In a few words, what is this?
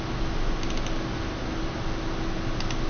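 room noise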